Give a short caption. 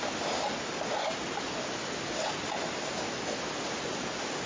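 A palette knife working paint on paper, with the sheet handled: scattered short scrapes and rustles, a few at a time, over a faint steady hiss.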